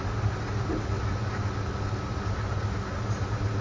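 Steady low background hum with a faint constant higher tone, like a fan, air conditioner or distant engine running under the recording.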